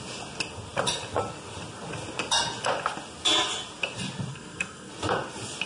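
Wooden rolling pin working pizza dough on a plastic board: irregular clacks and knocks as the pin and its handles rock and bump against the board, the loudest about halfway and near the end.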